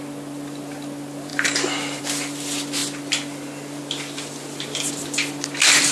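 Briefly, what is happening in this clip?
Handling noise from a baby cradle's tubular frame being moved and fitted.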